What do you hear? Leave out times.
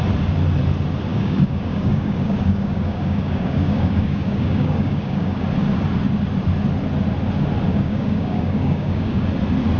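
Budavári Sikló funicular car running down its track, heard from on board: a steady, unbroken low rumble with a hiss over it.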